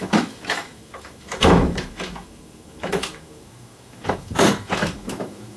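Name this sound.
door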